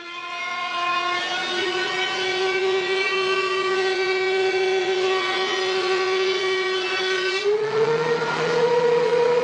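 Benchtop thickness planer's motor whining under load as a board feeds through, its pitch edging up; about eight seconds in the whine glides to a higher steady pitch as the board clears the cutterhead and the motor runs free.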